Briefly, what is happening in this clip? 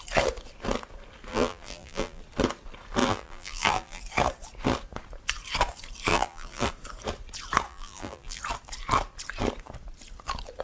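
Hard clear ice being bitten and chewed close to the microphone.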